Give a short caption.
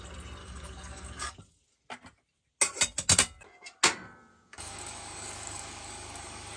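Kitchen handling sounds: containers, a stainless kettle and a hand coffee grinder knocked and set down on a countertop.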